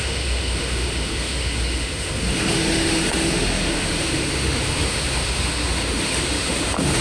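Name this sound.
van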